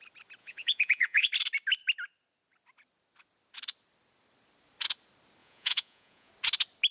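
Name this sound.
songbird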